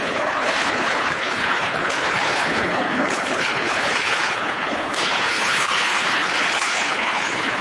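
Ice hockey play in an indoor rink: a steady hiss of skates and arena noise, with a few faint clicks of sticks and puck.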